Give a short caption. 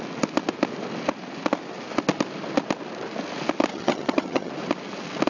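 Fireworks display.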